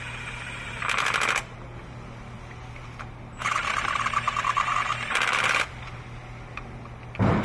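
Milwaukee FUEL brushless cordless gun on an extension, running new spark plugs down with its trigger feathered, in three bursts of rapid clatter: a short one about a second in, a longer one that starts softer and gets louder, and a brief one near the end.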